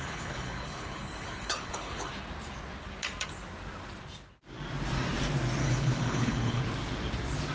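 A couple of light clinks of a utensil against a glass dessert bowl over a steady background hum. After an abrupt cut about four and a half seconds in, a louder low rumble of street traffic.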